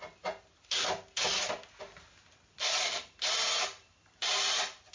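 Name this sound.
power drill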